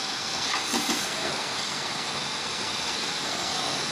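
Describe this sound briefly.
A fully automatic LED lamp exposure machine running: a steady airy machine hiss with a faint held tone, and now and then a short click or clack from the mechanism.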